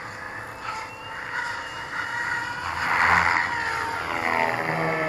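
Large RC helicopter flying: the whine of its motor and rotor head rises and falls in pitch as it climbs and swoops. It is loudest about three seconds in, then glides down in pitch.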